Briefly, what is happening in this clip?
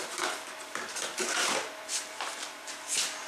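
Parts being handled: cardboard boxes and packaging rustling and knocking, with light metallic clinks and clatter as a metal flex plate is picked up off the concrete floor. The sounds come as irregular short clicks and rustles.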